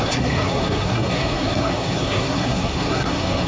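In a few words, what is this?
lab apparatus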